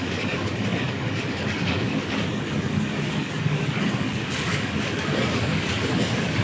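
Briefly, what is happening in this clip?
Freight train of tank wagons rolling past close by: a steady rumble of wheels on rail with wheel clatter over the rail joints.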